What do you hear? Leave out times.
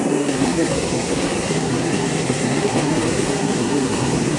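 Hot air balloon's propane burner firing.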